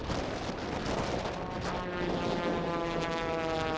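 A steady rushing noise, then from about halfway in, the engine drone of a pair of small propeller-driven aerobatic planes flying past overhead. The drone grows louder and slowly falls in pitch as they pass.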